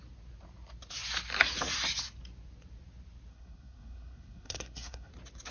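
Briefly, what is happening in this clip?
Pages of a hardcover picture book being turned and pressed flat by hand: intermittent paper rustling and brushing.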